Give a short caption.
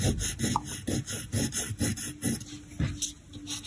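Pencil lead scratching on paper in quick repeated strokes, going over a drawn line again and again, faint.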